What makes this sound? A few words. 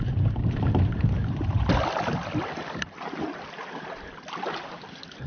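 wind and water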